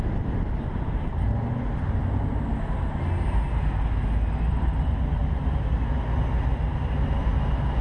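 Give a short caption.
Steady rush of wind and road noise in an open-top convertible at cruising speed, with a deep rumble of wind on the microphone under the car's running engine and tyres.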